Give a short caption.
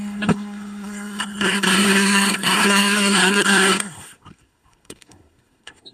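Hot-air rework station blowing 480 °C air to desolder a MOSFET: a steady motor hum over rushing air.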